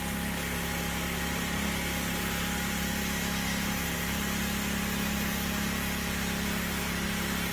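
Pressure washer running steadily, with the hiss of its spray jet hitting the truck's painted steel fender and wheel.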